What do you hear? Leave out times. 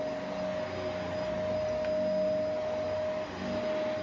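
Shark Rotator Lift-Away Professional upright vacuum cleaner running on a rug: a steady motor whine over the rush of suction as the head is pushed across the carpet pile.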